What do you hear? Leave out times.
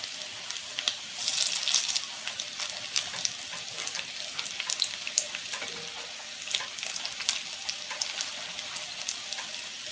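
Salmon patties frying in hot oil in a skillet: a steady sizzle full of small crackles and spits. A metal spatula works the patties in the pan.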